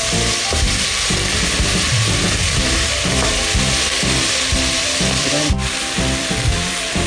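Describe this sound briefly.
Vegetables sizzling as they stir-fry in a stainless steel pot, turned over with a wooden spoon.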